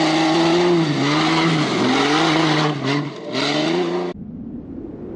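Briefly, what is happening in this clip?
Jeep CJ-5 offroad race vehicle's engine revving hard under load as it climbs a muddy slope, the revs rising and dipping again and again as the driver works the throttle.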